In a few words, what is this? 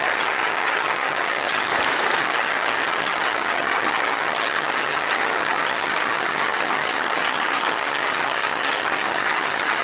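applause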